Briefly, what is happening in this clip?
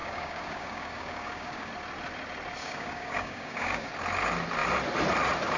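Mercedes-Benz Unimog U1400's six-cylinder diesel engine working as the truck crawls over rough off-road ground, growing louder as it comes close, with a steady whine over the engine.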